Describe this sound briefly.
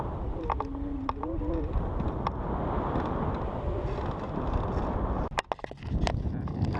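Wind rushing over the camera microphone in paraglider flight.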